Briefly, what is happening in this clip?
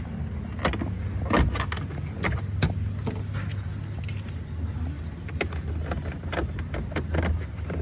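Irregular clicks and knocks of hard plastic truck dashboard parts being handled and fitted around the instrument cluster, over a steady low hum.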